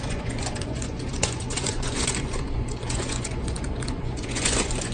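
Clear zip-lock plastic bag crinkling irregularly as it is picked up, handled and set back down, with the loudest crackles about one to two seconds in and again about four seconds in.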